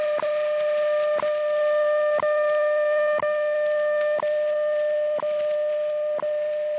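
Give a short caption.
WWV time-signal station received on a shortwave radio.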